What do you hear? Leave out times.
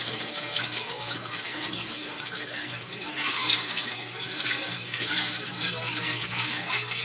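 Tap water running and splashing into a plastic basin while raw chicken breast is rinsed and rubbed by hand under the stream.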